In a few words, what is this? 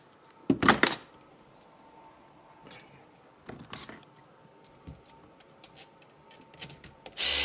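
cordless ratchet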